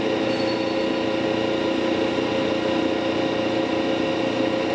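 Landis 3RH universal cylindrical grinder running with its grinding wheel spinning and the table traversing lengthwise: a steady machine hum made of several constant tones.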